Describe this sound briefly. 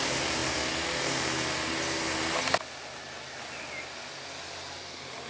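Motorised grass cutter running steadily at an even pitch.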